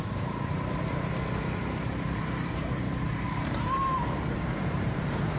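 A steady low rumble of outdoor background noise, with a faint short high chirp about three and a half seconds in.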